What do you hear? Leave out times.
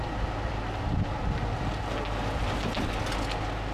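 Steady low rumble and hum of outdoor background noise.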